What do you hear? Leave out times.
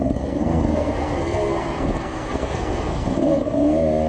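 2019 Beta Xtrainer's two-stroke engine ridden hard on a dirt motocross track, revving up and down over and over through throttle and gear changes.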